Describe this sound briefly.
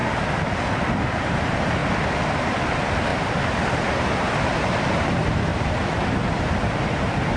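Steady, loud rush of tsunami floodwater churning over a seawall and through flooded houses, with wind buffeting the microphone.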